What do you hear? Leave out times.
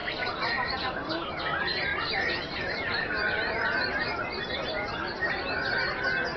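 Many caged songbirds hung together, singing at once: a dense, continuous tangle of overlapping chirps, trills and whistles, with faint crowd murmur beneath.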